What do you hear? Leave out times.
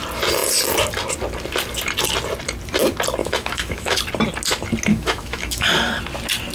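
Close-miked eating of Korean pork-bone soup (gamja-tang): chewing and biting, with many short clicks of spoons and chopsticks against bowls throughout.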